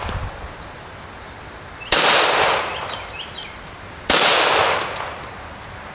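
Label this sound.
pistol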